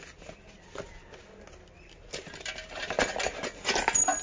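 Small hard electrical parts and wire being handled: a few faint ticks, then from about halfway a busy run of clicks, knocks and rustling, loudest near the end.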